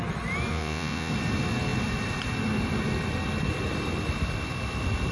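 A DJI camera quadcopter hovering for a noise test: a steady thin propeller whine that settles in about half a second in, over a low outdoor rumble.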